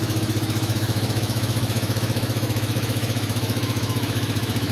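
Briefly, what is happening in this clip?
Motorboat engine running steadily at an even pitch, with a constant hiss over it.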